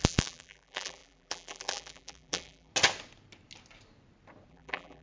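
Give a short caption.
Thin clear plastic film crinkling and crackling in the fingers as it is peeled off a display's adhesive sealing gasket.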